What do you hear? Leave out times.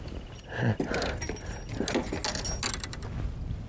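Light metallic clinking and rattling of fishing tackle being handled on a boat deck.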